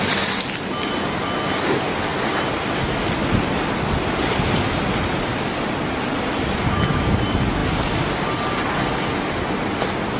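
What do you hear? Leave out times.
Tsunami seawater surging and churning through a fishing harbour: a steady rushing wash of water.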